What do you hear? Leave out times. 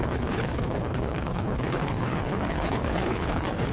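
Motorcycle riding at speed: its engine runs steadily under heavy wind noise buffeting the microphone.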